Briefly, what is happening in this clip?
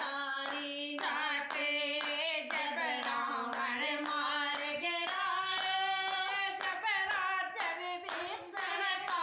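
A group of women singing a devotional bhajan together, clapping their hands in a steady rhythm.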